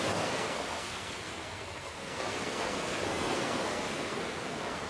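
Sea waves washing onto a sandy beach: a steady rush of surf that eases about one and a half seconds in, swells again, and eases near the end.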